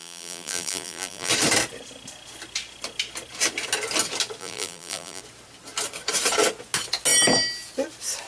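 Kitchen utensils and containers being handled and set down, a run of irregular clicks and clatters, with a ringing clink about seven seconds in.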